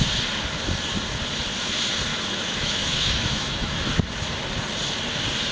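Eurocopter EC135 air ambulance helicopter running on the ground with its rotor turning: a steady high turbine whine over a rough rotor rumble. A single sharp click comes about three and a half seconds in.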